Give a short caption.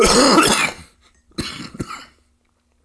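A person coughing.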